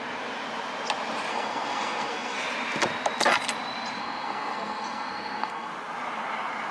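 A hook tool prising the wire spring clip off a manual car window winder handle: a light click, then a cluster of sharp metal clicks about three seconds in as the clip comes free, over a steady background hiss.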